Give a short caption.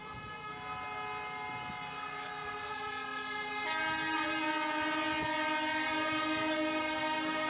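Many horns blowing at once in a marching crowd.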